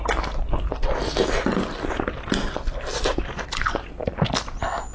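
Close-miked eating sounds: biting and chewing mouthfuls of food from a spicy broth, with wet mouth smacks coming at an irregular pace.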